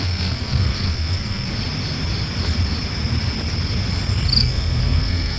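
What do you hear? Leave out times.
Night-time crickets: a steady high-pitched trill.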